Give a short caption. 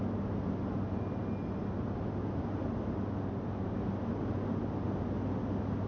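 E3 series Komachi Shinkansen train creeping into the platform to couple.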